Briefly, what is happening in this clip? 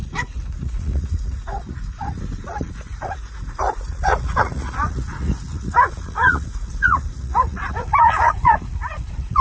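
Bay dogs barking over and over in short, quick barks while baying a bunch of cattle.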